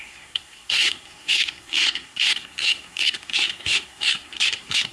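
Ratchet wrench clicking in short bursts, about two to three strokes a second and slightly quickening, starting about a second in, as a bolt is run into the top of a Kawasaki LTD 440 fork leg.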